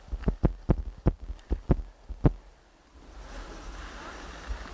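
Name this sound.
trail jolts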